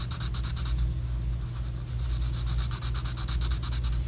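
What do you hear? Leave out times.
Black felt-tip marker scratching back and forth on paper in rapid, even shading strokes, with a few brief pauses where the pen lifts.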